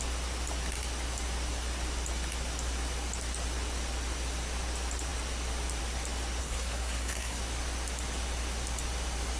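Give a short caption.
Computer mouse clicks, sparse and irregular, over a steady low electrical hum and microphone hiss.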